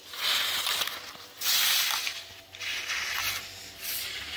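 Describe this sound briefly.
Slalom skis carving turns on firm snow.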